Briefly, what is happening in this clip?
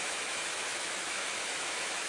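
Rain falling steadily.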